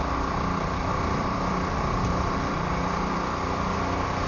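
Portable generator engine running at a steady, unchanging speed, giving a constant droning hum.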